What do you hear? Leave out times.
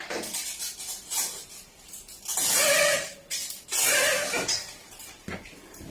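Dishes and kitchen utensils knocking and clinking in short sharp strikes.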